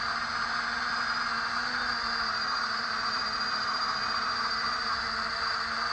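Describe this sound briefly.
Quadcopter's small brushless motors and propellers whining steadily in flight, heard close up from a camera mounted on the drone, over a steady rushing hiss. The pitch wavers slightly with throttle changes.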